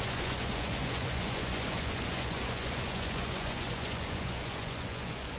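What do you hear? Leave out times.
Waterfall's steady rush of falling water, fading out slowly.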